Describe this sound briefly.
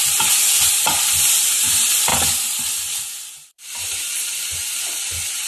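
Chopped onion and tomato sizzling in a nonstick frying pan while a flat spatula stirs them, with a few sharp taps of the spatula against the pan.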